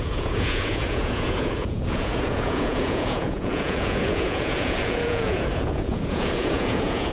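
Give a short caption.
Loud, steady rush of wind on the microphone while skiing fast downhill, with skis sliding over snow beneath it. It starts abruptly just after a silence and dips briefly a few times.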